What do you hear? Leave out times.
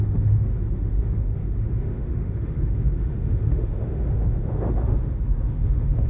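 Steady road and engine rumble inside a car's cabin while driving, with wind noise.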